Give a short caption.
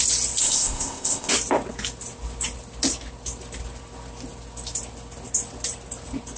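Egg-battered eggplant frying in a cast iron skillet.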